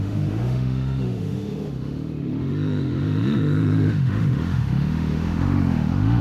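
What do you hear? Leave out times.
KTM enduro motorcycle engine revving up and down over and over as the bike is ridden hard around a tight dirt course.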